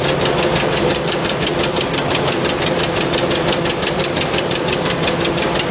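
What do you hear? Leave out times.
Hart-Parr 18-36 tractor's two-cylinder engine working steadily while pulling a chained load, with a fast, even exhaust beat that keeps the same pace throughout.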